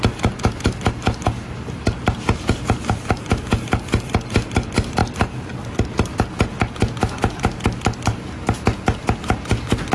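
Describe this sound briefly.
Chinese cleaver chopping boiled ma bamboo shoot on a thick plastic cutting board.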